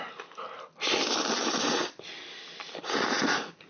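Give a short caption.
Close-miked wet chewing and mouth clicks of someone eating black bean instant noodles, with four louder slurps.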